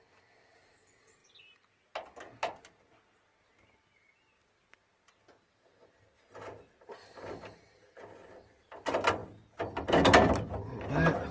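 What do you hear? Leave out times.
Metal clicks and clanks from the VW T4 sliding door's latch and lock mechanism as it is unscrewed with a screwdriver and worked loose from the door. A few separate clicks early on.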